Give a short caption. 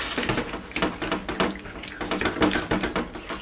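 Metal spoon stirring a thick, oily marinade in a white bowl: repeated clinks and scrapes of the spoon against the bowl over a wet squelching.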